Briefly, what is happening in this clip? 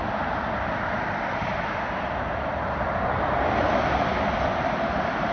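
Road traffic on a wet multi-lane road.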